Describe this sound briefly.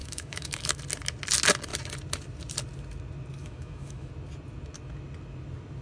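Foil trading-card pack wrapper being torn open and crinkled.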